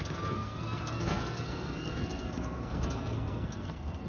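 Lifted Geo Tracker's four-cylinder engine and drivetrain running under way off-road, heard from inside the cab as a steady low rumble. A thin whine climbs slowly in pitch through the first couple of seconds, and scattered ticks and rattles come from the body.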